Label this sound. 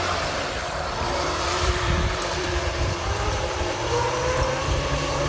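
RC boat motor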